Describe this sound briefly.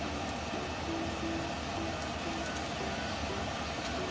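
Steady low rumble of a car's engine and tyres, heard from inside the cabin while driving slowly.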